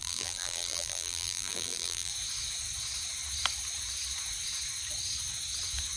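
Night insect chorus: a steady high-pitched trill pulsing about twice a second, with one sharp click about three and a half seconds in.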